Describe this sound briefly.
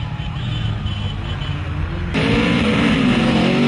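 Car engines on a drag strip: one car accelerating away.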